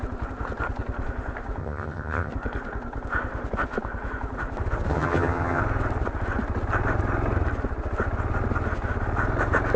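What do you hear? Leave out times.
Royal Enfield Himalayan's single-cylinder engine running as the motorcycle is ridden over a rough off-road trail, with scattered knocks and rattles.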